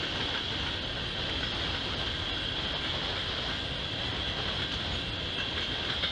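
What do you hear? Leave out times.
BNSF freight train of covered hopper cars rolling steadily past, its wheels and cars making a continuous rolling noise with a steady high-pitched whine over it.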